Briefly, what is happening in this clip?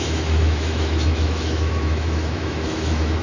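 Freight train of intermodal container cars rolling past, a steady rumble with wheels clicking over the rail joints.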